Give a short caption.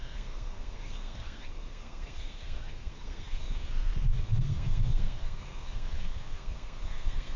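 Woodland ambience: birds chirping again and again in short falling calls over a steady, faint insect buzz.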